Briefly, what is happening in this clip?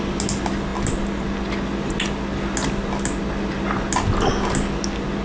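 Computer keyboard keys and mouse buttons clicking at irregular intervals, over a steady low hum.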